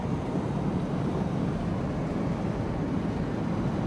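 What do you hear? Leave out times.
Steady road and engine noise inside a car cruising along a highway, an even low drone with no change in speed.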